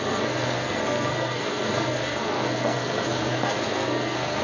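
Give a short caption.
Wood lathe running with a steady motor hum while a hand-held turning tool cuts into a spinning wooden bowl blank.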